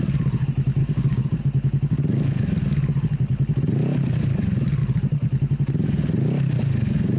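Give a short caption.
Honda CB500F's parallel-twin engine breathing through a Mivv GP exhaust with the dB killer removed.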